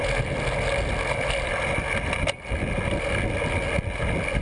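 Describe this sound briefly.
Wind and road noise on a bicycle-mounted camera's microphone while riding.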